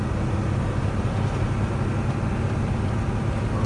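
Truck engine running steadily, heard from inside the cab while driving, a low drone with road noise over it.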